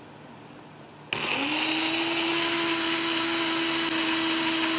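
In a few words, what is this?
blender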